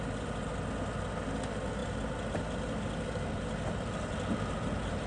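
Kubota DC-95 rice combine harvester's diesel engine running steadily as the tracked machine crawls slowly forward.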